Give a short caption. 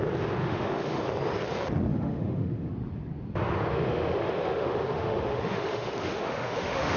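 Fighter jet engines running with a steady high whine.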